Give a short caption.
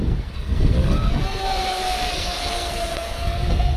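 Brushless electric motor of a TFL Pursuit radio-controlled racing boat on 6S power, whining loudly as the boat speeds across the water, its pitch rising and falling again and again with the throttle.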